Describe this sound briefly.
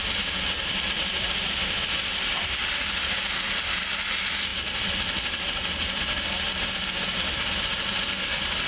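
1916 Erie Type B steam shovel working under steam: a steady hiss of escaping steam with a low rumble of its engines underneath.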